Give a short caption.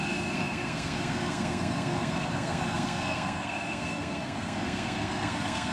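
Krone Big X 700 self-propelled forage harvester chopping maize: a loud, steady din of engine and chopping gear, with a thin high whine held over the first two-thirds.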